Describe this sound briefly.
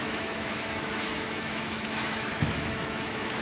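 Horizontal hydraulic cardboard baler running, a steady machine hum with held tones.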